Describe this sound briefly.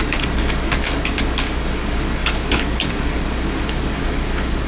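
Computer keyboard keys clicking in short irregular runs of typing with pauses between, over a low steady hum.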